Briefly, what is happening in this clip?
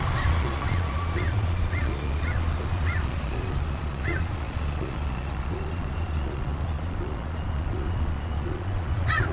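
De Havilland Canada Dash 8 Q400's Pratt & Whitney PW150A turboprops climbing away after takeoff, a broad rumble that fades slowly.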